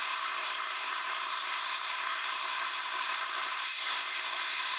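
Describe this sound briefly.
Sieg X2.7L mini milling machine running with a steady high whine, fly-cutting the face of a steel block.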